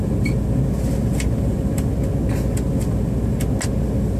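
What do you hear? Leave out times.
Steady low hum of a Jeep Liberty heard from inside the cabin.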